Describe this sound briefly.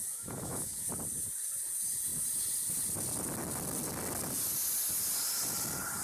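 Steam locomotive No. 6695 drawing slowly into the station and passing right beneath, with a loud rush of hissing steam.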